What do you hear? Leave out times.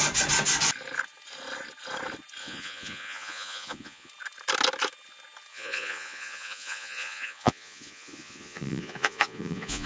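Hand tools scraping and rasping on an ash canoe paddle being shaped.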